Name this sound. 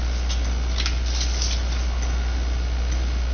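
pendulum clock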